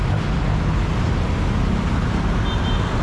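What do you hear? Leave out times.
Steady road traffic noise.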